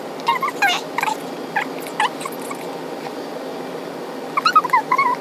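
A small animal making short, quick squeaks and chirps in two runs, one in the first half and another starting near the end.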